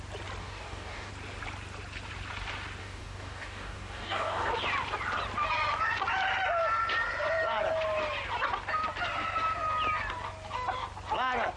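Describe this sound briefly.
Farmyard chickens clucking and squawking, with rooster crowing.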